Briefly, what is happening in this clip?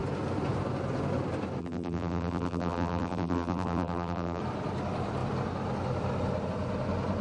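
Kartar 4000 Crop Cruiser combine harvester running steadily while harvesting, its Ashok Leyland Hino diesel engine giving a continuous low drone.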